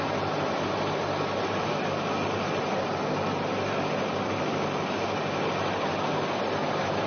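Ooty rack-and-pinion steam locomotive standing while its water tank is filled: a steady rush of water pouring from a hose into the tank, mixed with steam hiss and a constant low hum.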